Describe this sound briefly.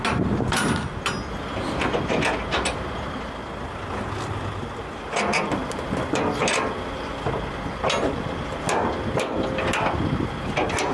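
Irregular metallic knocks and clatter from work at a steel shipping container, over a steady low rumble.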